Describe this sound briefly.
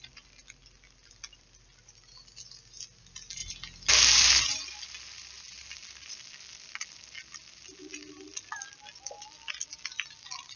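A metal spatula scrapes and clinks against an iron wok while vegetables and egg are stir-fried in hot oil, with a sizzle under the strokes.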